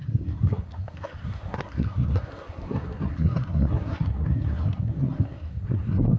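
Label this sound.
wind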